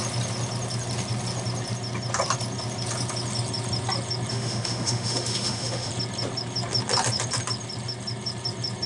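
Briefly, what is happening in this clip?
Electric meat grinder running with a steady low hum while mincing peeled garlic cloves, with a few faint knocks.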